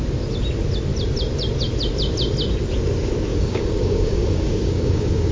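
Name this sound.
songbird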